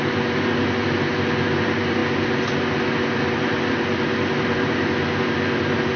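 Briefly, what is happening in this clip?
1972 Weiler Matador SV lathe running steadily under power feed, turning a roughing cut of 2 mm off the workpiece's diameter with a steady mechanical hum.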